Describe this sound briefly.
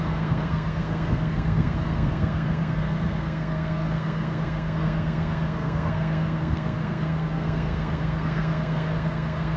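Steady rumble of road traffic on a viaduct overhead, with a constant low hum running through it.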